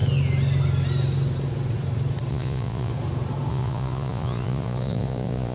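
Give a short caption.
A motor vehicle engine running nearby.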